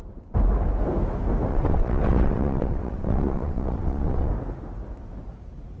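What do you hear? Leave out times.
Thunder: a rumble.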